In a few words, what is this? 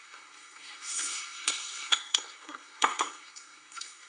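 chopsticks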